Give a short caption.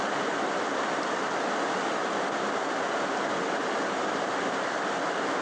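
Merced River flowing: a steady, unbroken rush of water.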